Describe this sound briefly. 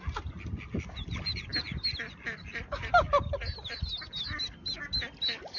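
Ducklings peeping rapidly and continuously in high, shrill chirps.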